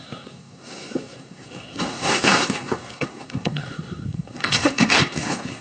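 A Doberman's paws and claws scrabbling and clattering on a wooden garden table, in two bouts. The first is a rough scuffle; the second, a little before the end, is a run of sharp knocks and clicks and is the louder.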